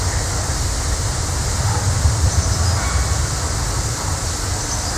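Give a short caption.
Steady hissing background noise with a low rumble under it.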